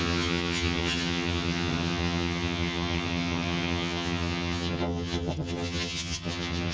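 Steady rushing wind noise on the microphone. From about four and a half to six and a half seconds in there is a burst of clicks, rattles and low buffeting as the metal sand scoop and gloved hand are handled.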